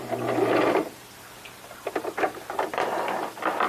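Electric home sewing machine stitching a short back stitch through canvas, stopping about a second in. A few light clicks and rustles follow as the fabric is pulled free from under the presser foot.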